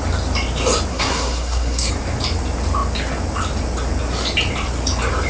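Eating noises: irregular small clicks and wet smacks of chewing and of chopsticks working food out of a bowl, over a low steady hum.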